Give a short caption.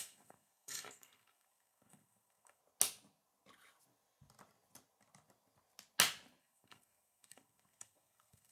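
K'nex plastic rods and connectors being handled and snapped together on a wooden table: irregular small clicks and taps, with four much louder snaps spread through.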